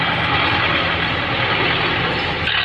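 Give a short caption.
Farm tractor's diesel engine working under load as its front blade pushes through loose mud-brick rubble.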